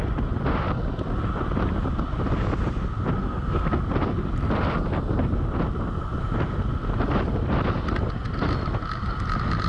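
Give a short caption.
Wind buffeting the microphone during a fast downhill ride: a loud, steady rumbling roar with a thin constant whine.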